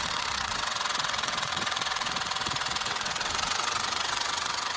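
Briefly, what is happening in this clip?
Hino Dutro truck's diesel engine idling steadily.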